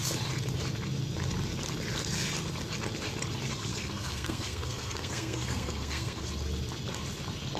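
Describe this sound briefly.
Spatula continuously stirring thick semolina halwa simmering in milk in a frying pan: wet, sticky stirring of the thickening mixture.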